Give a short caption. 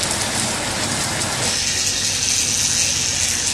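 Bathroom tap running steadily into a sink, starting suddenly after a short high beep.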